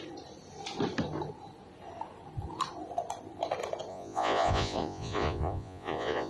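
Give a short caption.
A child biting and crunching a mouthful of Mamee dry noodle snack, with irregular crisp crunches.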